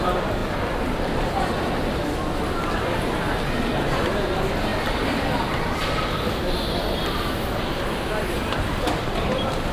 dubai, airport, transit zone
inside the airport transit zone at the luggage check
international soundmap - topographic field recordings and social ambiences